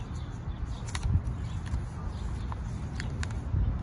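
A sheet of printer paper being folded and creased by hand for an origami boat: a few soft, short paper crackles over a steady low background rumble, with a dull thump near the end.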